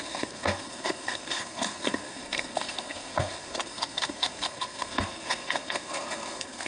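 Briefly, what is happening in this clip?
Ink blending tool being tapped on a black ink pad and dabbed along the edges of paper pieces: a run of light, irregular knocks with soft rubbing between them.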